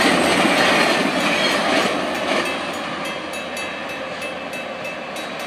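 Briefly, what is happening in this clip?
VIA Rail diesel locomotive horn blowing for a level crossing, its chord dropping in pitch as the train passes.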